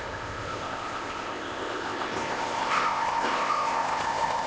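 Hyundai Grand Starex's D4CB 2.5-litre common-rail turbodiesel idling steadily after a quick start, during an injector back-leak test. A steady high whine joins the engine sound about two to three seconds in.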